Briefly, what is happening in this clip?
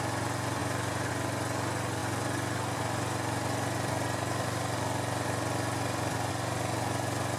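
Briggs & Stratton 875-series overhead-valve engine on a Troy-Bilt pressure washer running steadily at an even speed, smooth and pretty quiet, now that its varnished carburetor has been cleaned.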